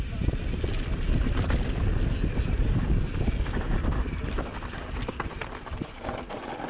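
Mountain bike riding fast down a dirt singletrack: wind buffeting the microphone over tyre noise and rapid clicks and rattles from the bike. It eases off about four and a half seconds in.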